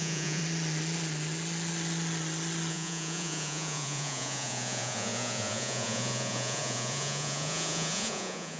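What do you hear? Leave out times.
Turbocharged diesel engine of an International Harvester Super Farm pulling tractor running flat out under the load of the pulling sled, its pitch slowly falling as the sled drags it down.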